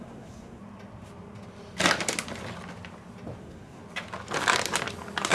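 Plastic bag of grated cheese crinkling and rustling as it is handled: one loud crackle about two seconds in, then a run of crackles from about four seconds in to the end. Before that only a faint steady room hum.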